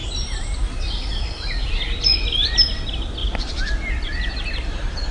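Several songbirds chirping and whistling in short, overlapping calls over a low, steady background rumble.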